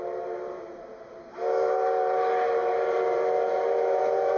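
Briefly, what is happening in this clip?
Steam whistle of the C10 8 steam tank locomotive: a shorter, softer blast.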